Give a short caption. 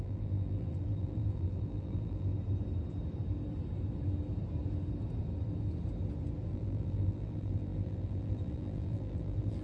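Steady jet-engine drone heard inside an airliner's cabin during the climb after takeoff: an even low rumble with a faint steady hum over it.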